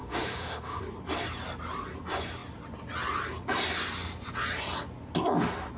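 A man breathing hard through a set of push-ups: quick, hissing breaths about one every half second to second, with one louder, voiced, strained exhale about five and a half seconds in.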